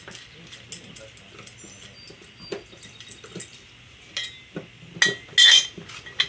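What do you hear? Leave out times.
Loose engine-stand hardware (nuts, washers, bolts) clinking and rattling as it is handled. The clicks are scattered and irregular.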